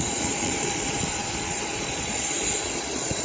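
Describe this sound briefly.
Boeing 737-800's CFM56-7B turbofan engines running steadily.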